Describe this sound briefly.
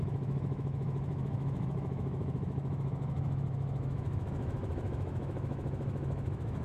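Helicopter in flight heard from inside the cabin: a loud, steady drone of engine and rotor with a constant low hum.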